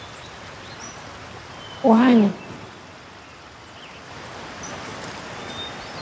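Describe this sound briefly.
Scattered short, high bird chirps over a steady outdoor background hiss.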